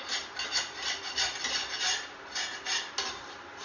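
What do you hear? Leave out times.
Metal spatula scraping across a pan in repeated quick strokes, working loose a ragi pesarattu that has stuck and broken.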